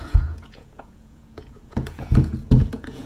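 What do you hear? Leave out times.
Plastic cup of boba tea picked up and sipped through a straw: two short clusters of knocks and rustles from the cup, with a brief slurp.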